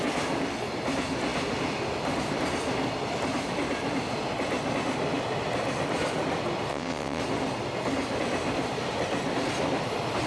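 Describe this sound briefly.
Freight trains of container flatcars passing close by at speed, wheels clattering over the rails in a continuous rumble.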